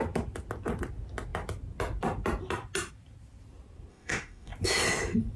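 A person making kissing noises at a puppy: a quick run of lip smacks, several a second, for about three seconds, then a short quiet, one more smack and a brief breathy puff near the end.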